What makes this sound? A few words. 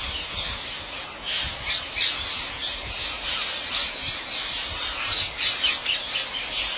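parakeet flock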